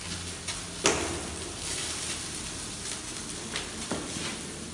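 Sheep's liver and heart sizzling over glowing charcoal in a hinged wire grill basket. A sharp click comes about half a second in and a few lighter knocks come later as the basket is handled.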